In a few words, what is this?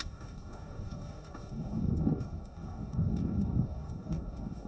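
golf club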